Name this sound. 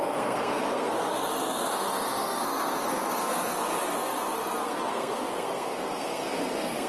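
traffic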